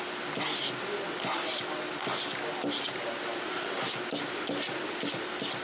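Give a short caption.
Old, scruffy angle brush with a little white acrylic stroking and dabbing across a stretched canvas: faint, irregular scratchy ticks and swishes, over a faint steady hum.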